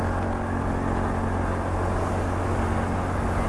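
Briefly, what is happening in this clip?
TVS Ntorq scooter's single-cylinder engine running steadily on the move, under a steady rush of wind and road noise.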